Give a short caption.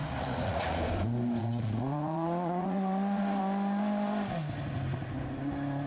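Rally cars driven hard on a gravel stage, one after another.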